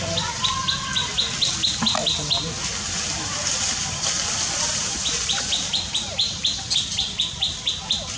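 A bird calling in two runs of short, high, repeated notes, about four or five a second, each run growing louder, over a steady high hiss. There is a single sharp click about one and a half seconds in.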